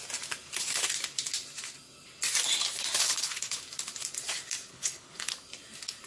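Crisp, irregular crackling and clicking in clusters as a pleated paper cupcake liner is handled and fitted around a hard caramel candy sphere.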